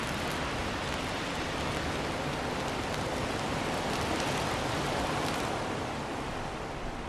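A steady hiss of noise, like rain or static, fading in at the start and easing off slightly near the end.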